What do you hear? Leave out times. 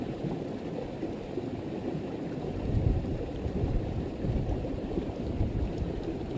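Light wind on the microphone outdoors: a low, steady rushing with small swells.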